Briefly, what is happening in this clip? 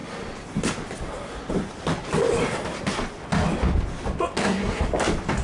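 Boxing gloves landing punches during a wild exchange.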